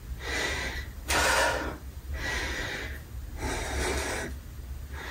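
A person breathing in and out through exercise reps, about five soft breaths, the sharpest and loudest one about one and a half seconds in. A faint steady low hum lies underneath.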